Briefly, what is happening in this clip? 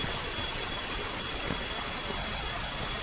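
Shallow rocky mountain stream trickling and flowing among boulders, a steady even rush.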